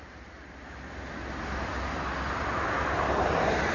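A vehicle passing by. Its noise swells over about two seconds and then holds, over a steady low rumble.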